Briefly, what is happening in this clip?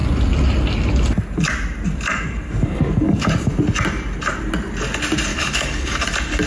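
A spoon stirring coffee in a ceramic mug, clinking and tapping against the side of the mug at irregular intervals.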